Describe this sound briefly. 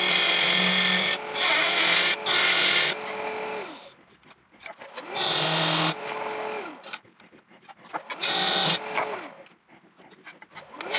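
Laguna wood lathe running with a steady motor hum while a long-handled turning tool cuts the spinning wooden blank in repeated passes, each cut a burst of hissing, scraping noise.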